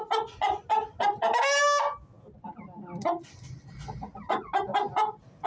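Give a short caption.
Aseel chickens clucking in rapid runs of short calls.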